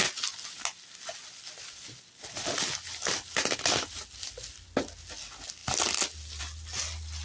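Clear plastic bag and bubble-wrap packaging being handled and pulled open: irregular crinkling and rustling with short tearing sounds and sharp crackles.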